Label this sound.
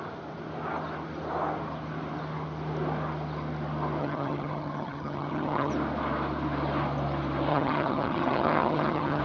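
airplane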